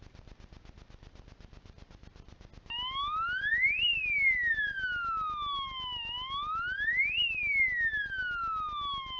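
Siren of an ANIDERS animal-deterrent alarm, sounding to drive off wild animals. About a third of the way in it starts wailing, rising quickly in pitch and falling slowly, twice over. A rapid, even ticking runs under it and is heard alone before the siren starts.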